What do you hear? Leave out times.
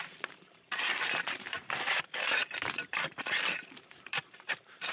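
Stones and soil being raked and dropped into a hole in rocky ground: an irregular clatter of stones knocking and clinking together.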